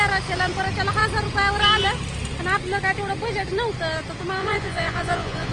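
A high-pitched voice talking almost without pause over the steady low rumble of street traffic.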